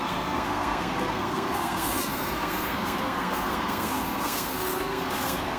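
Seibu 9000 series electric commuter train running past close by: a steady rumble and rush of wheels on the rails, without letting up.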